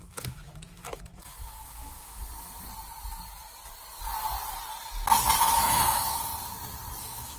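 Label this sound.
steam cleaner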